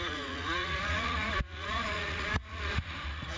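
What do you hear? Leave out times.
A 65cc two-stroke motocross bike engine heard from on board, revving hard and dropping back again and again as it is ridden around a dirt track. There is a heavy low rumble under it and occasional sharp knocks.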